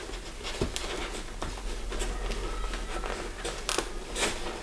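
Hands handling and pressing a fabric-covered foam helmet cheek pad and its strap into place: soft scratchy rustling with many small clicks, and a few louder rustles near the end.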